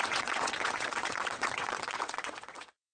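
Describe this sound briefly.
Applause.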